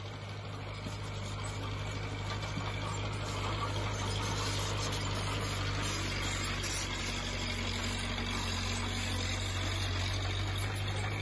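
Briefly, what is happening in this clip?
The diesel engine of a Komatsu D20P bulldozer runs steadily, its level shifting a few times.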